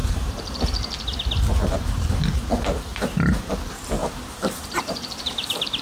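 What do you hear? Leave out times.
Pigs grunting in a pen: short, scattered grunts.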